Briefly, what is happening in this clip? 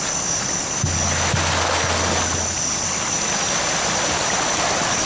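Lakeside ambience: a soft wash of water with a steady high insect whine.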